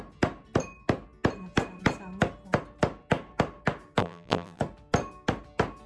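Steel cleaver chopping red chilies on a wooden cutting board, a steady rhythm of about three sharp chops a second as the chilies are minced fine.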